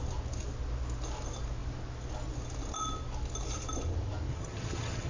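Light clinks of a glass dish against a glass beaker as grated beeswax is scraped in with a silicone spatula, with soft scraping ticks and one sharper clink about three seconds in.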